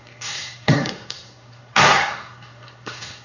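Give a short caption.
Corn nuts crunching as they are chewed in a mouthful of soft cookie.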